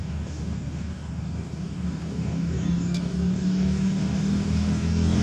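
A motor vehicle's engine running with a steady low hum that grows steadily louder, as if drawing nearer.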